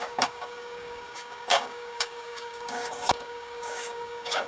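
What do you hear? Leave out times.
Plywood panels and screws being handled on a workbench: scattered sharp knocks and clicks of wood and metal set down, with light scraping and rubbing between them, over a steady faint hum.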